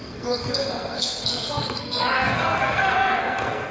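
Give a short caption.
Indoor basketball game: a ball bouncing repeatedly on a hardwood court, sneakers squeaking.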